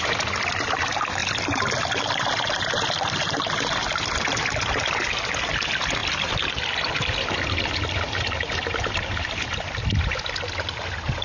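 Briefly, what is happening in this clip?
Water pouring steadily from a fountain's pipe spout into a filled concrete trough, splashing on the water surface.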